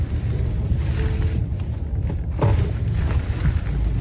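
Low, steady rumble inside the cabin of a 2016 Rolls-Royce Wraith rolling slowly, its twin-turbo V12 barely heard. A faint short tone comes about a second in, and a brief louder low sound about two and a half seconds in.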